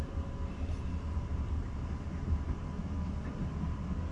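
Passenger train moving after pulling out of the station, heard from inside the carriage: a steady low rumble with a faint steady whine over it.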